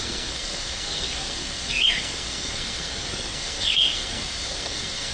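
A bird calling: short chirping notes, three of them about two seconds apart, over a steady background hiss.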